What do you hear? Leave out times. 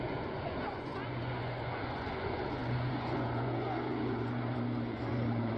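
Airbus A380 airliner on low final approach.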